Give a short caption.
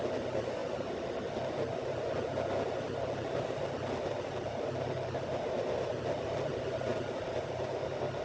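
A steady, unchanging mechanical rumble with a faint low hum underneath, like an engine or machine running out of sight.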